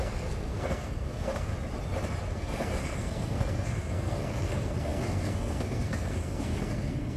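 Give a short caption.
Union Pacific double-stack intermodal train's container well cars rolling past close by: a steady rumble of steel wheels on rail, with faint repeated clicks.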